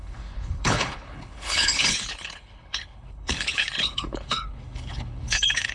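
Scrap being broken apart by hand: a sharp crack about half a second in, then a clatter and several more knocks with glassy clinking and shattering.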